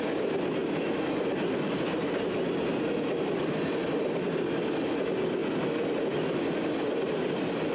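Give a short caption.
A coal train's hopper cars rolling past at close range.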